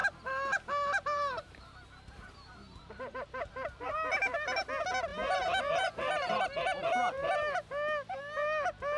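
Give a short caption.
Canada goose honking.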